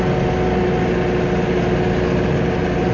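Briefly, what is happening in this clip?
John Deere tractors running while pulling round balers.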